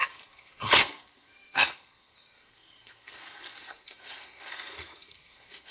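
Golden retriever giving two short, loud barks about a second apart, then only quieter sounds.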